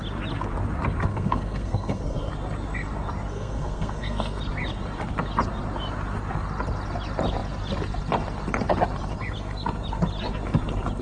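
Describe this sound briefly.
Horses standing still.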